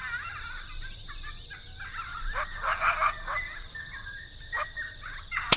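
Coyotes yipping and howling in a wavering chorus, then a single rifle shot near the end that cuts sharply across everything.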